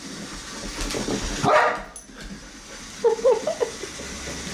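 Dog barking at a moving robot toy mouse: one loud bark nearly two seconds in, then a quick run of short, softer yips about a second and a half later.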